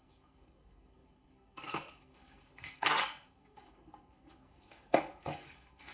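Kitchen utensils clattering: a few separate clinks and knocks as a spatula is put down on a small metal plate and a plastic tub is handled, the sharpest knock a little past halfway. Near the end comes a soft rustling of hands working floury dough in a wooden bowl.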